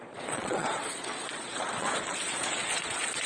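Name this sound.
footsteps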